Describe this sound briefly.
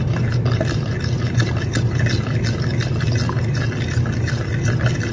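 A metal spoon stirring beaten eggs and a seasoned dashi-soy liquid in a bowl, scraping and clinking against the sides.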